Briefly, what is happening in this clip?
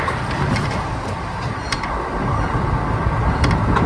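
Kintetsu 1620 series electric train running, heard from inside the car.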